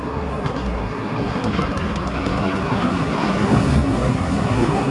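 Electric multiple-unit passenger train approaching and running past below, the rumble of its wheels on the rails growing louder about three seconds in.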